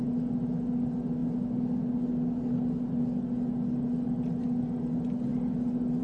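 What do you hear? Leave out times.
Steady, unchanging hum with a single low tone, with a few faint clicks over it.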